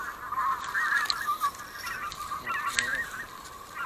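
Greater white-fronted geese calling: a continuous chatter of high yelping calls, with a sharp click about three seconds in.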